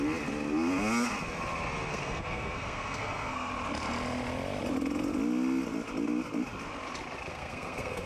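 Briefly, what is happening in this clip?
Dirt bike engine being ridden hard along a trail, revving up and down.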